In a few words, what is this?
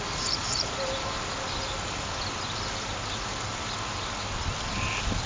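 buzzing hum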